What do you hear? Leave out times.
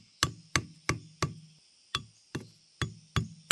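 Repeated hammering blows on a stake being driven into a packed clay bank.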